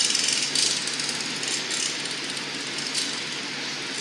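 A steel blowpipe rolling along the metal arms of a glassblowing bench: a rattling clatter of many quick clicks, busiest in the first second and recurring more lightly after, over a steady background hum.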